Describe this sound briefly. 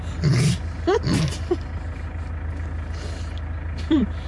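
A few short chuckles from a man and a woman over the steady low hum of a car's engine, heard from inside the cabin.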